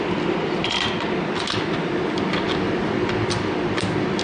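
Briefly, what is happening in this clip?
Small metal clicks and clinks of a washer and nut being handled and threaded by hand onto a transmission-mount bolt, coming in scattered bunches over a steady low hum.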